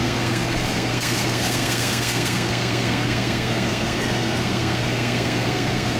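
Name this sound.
aluminium foil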